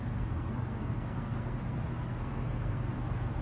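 Steady low hum under a constant hiss of background noise, with no distinct events.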